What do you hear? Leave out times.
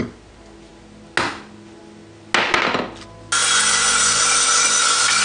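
A few sharp knocks and clatters.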